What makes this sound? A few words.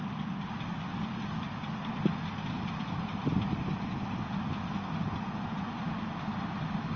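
combine harvester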